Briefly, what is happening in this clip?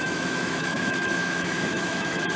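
ADL Trident ALX400 double-decker bus running under way, heard from inside the saloon: steady loud engine and drivetrain noise with a high whine that climbs slowly in pitch for most of the stretch.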